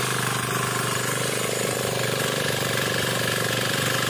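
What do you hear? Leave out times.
Kisan Kraft 250D power weeder's 5 hp single-cylinder diesel engine running steadily under load as its rotary tines till the soil.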